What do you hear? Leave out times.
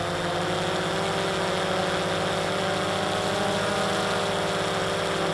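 DJI Phantom 2 quadcopter's motors and propellers whining in flight, heard from on board, the pitch wavering up and down as the motors speed up and slow down.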